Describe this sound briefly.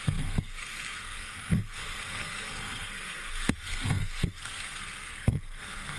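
Ski sliding and carving on groomed snow.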